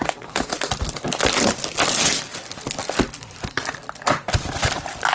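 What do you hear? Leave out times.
Trading card pack wrappers torn open and crinkled.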